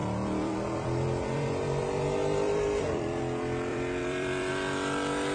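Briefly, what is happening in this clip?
Dodge Scat Pack's 392 (6.4 L) HEMI V8 at full-throttle acceleration, heard from inside the cabin.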